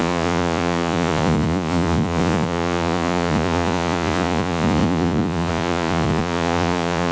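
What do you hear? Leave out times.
Steady rushing of flowing water, an even wash of noise that holds at one level throughout.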